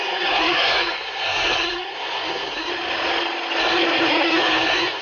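Electric hand mixer on a stand running, its twin beaters churning a dry, crumbly flour-and-butter batter in a plastic bowl. A steady motor hum under a rough scraping, churning noise that swells and fades as the beaters work through the mix.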